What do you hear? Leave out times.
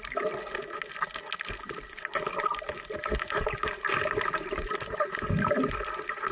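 Underwater sound picked up by a camera in its housing on a coral reef: muffled water movement with a dense, steady crackle of small clicks, and a few low thumps.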